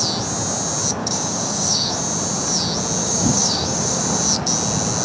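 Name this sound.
insects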